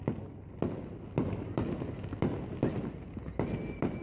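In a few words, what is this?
fireworks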